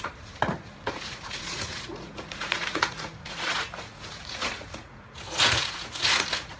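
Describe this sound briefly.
Plastic packaging and bubble wrap crinkling and rustling as they are handled and pulled open, in irregular crackling bursts.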